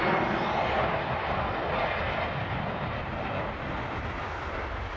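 Jet airliner's engines at high power as it rolls fast along the runway: a steady, dense rumble of jet noise that eases off slightly toward the end.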